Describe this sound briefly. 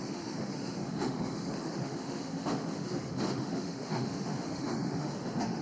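Street marching drum band playing: snare drums, tenor drums and bass drums beating a dense, continuous rhythm.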